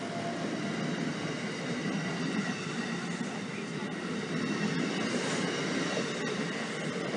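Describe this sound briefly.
Amtrak Amfleet passenger coaches passing close by at speed: a steady, loud rumble of wheels running on the rails.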